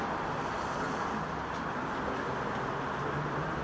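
Steady street traffic noise, with a low engine hum that comes in about one and a half seconds in and grows stronger toward the end.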